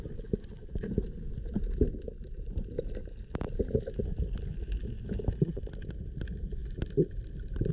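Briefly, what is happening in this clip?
Underwater sound picked up through an action camera's housing while diving on a reef: a muffled, uneven low rumble of moving water with scattered short clicks and crackles.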